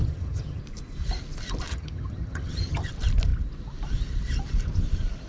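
Wind buffeting the microphone with small waves lapping at the boat's hull, overlaid by scattered light clicks from a spinning reel being cranked to retrieve a lure; one sharper click right at the start.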